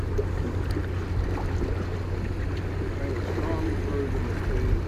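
Wind rumbling on the microphone over small waves washing against jetty rocks, with faint distant voices about three and a half seconds in.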